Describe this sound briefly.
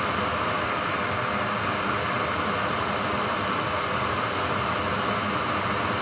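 Steady, even background hiss of room noise, unchanging throughout.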